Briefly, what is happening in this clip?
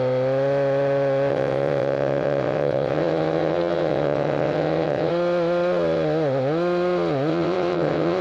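Holzfforma G366 two-stroke chainsaw, a copy of the Stihl MS361 with its revs raised to match the original, cutting into a tree trunk at full throttle.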